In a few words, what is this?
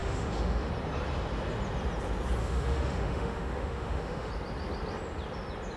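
freight train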